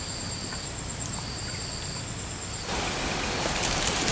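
Insects buzzing steadily at a high pitch, with a second, lower buzz coming and going twice.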